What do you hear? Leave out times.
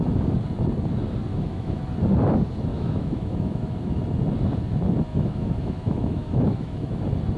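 A vehicle engine running as it drives slowly over packed snow.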